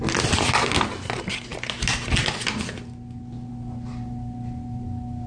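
Crinkling and rustling with many small clicks for about two and a half seconds, then a faint steady tone.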